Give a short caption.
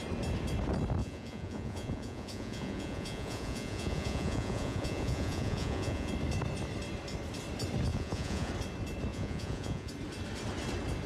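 Double-stack container cars of a Union Pacific intermodal freight train rolling past close by at speed: a loud, steady rumble and clatter of steel wheels on the rails.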